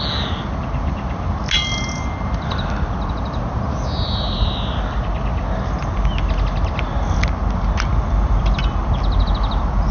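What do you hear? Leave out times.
Adjustable torque screwdriver's setting dial being turned by hand: a few sparse, sharp clicks.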